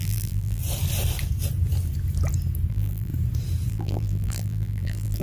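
Raw chicken pieces being put by hand into water in a clay pot: soft wet splashes and squelches with small scattered clicks, over a steady low rumble.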